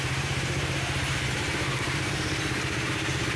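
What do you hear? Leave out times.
Steady low hum of an idling engine, unchanging throughout.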